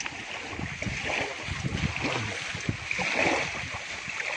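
Shallow surf washing and sloshing at the water's edge around a fishing net being hauled onto the beach: a continuous, irregular swish of water.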